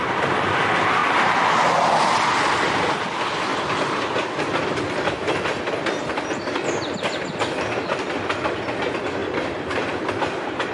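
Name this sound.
freight train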